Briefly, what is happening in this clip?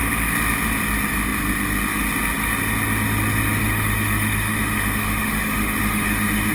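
Paramotor engine and propeller running steadily in flight, the pitch drifting with the throttle.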